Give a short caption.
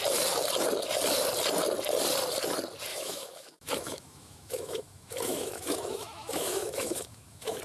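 Cow being hand-milked: jets of milk squirt from the teats into a plastic bucket of foamy milk, each pull giving a short hissing splash.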